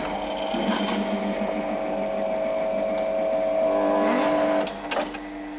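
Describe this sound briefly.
Kingtech Robo Drill automatic paper drill running its drilling cycle: the motor hums steadily as the drill bores through a stack of booklets, with occasional mechanical clicks.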